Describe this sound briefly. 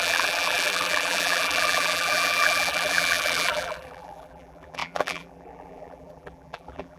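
Handheld hair dryer blowing steadily at close range on a plastic car bumper, heating it to soften the dent.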